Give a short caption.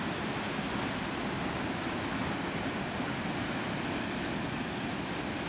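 Floodwater pouring over an overflowing dam spillway and churning into whitewater below: a loud, steady rush of water.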